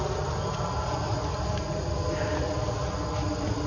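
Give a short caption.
Steady, high-pitched drone of insects in the forest.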